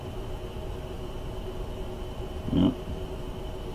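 Steady low background hum with a faint constant high whine, and no distinct event. A man says a short "yeah" about three quarters of the way in.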